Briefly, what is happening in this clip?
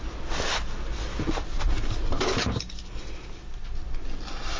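Hollow clay forms being handled against each other.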